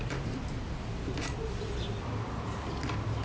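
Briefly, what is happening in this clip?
Sparse sharp clicks and light taps of watercolour pans being lifted out of and set back into a Kuretake Gansai Tambi tin, with three louder clicks spread through.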